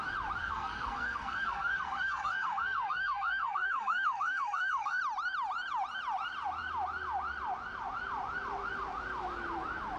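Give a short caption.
Unmarked police car sirens.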